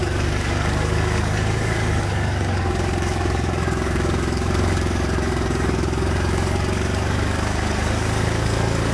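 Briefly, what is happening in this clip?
Axis 700 UTV engine running hard under heavy load in low range, pulling a trailer of about 1,200 pounds of oak logs up a steep hill. The engine note is steady, with a few brief dips and surges in level as the load and throttle change.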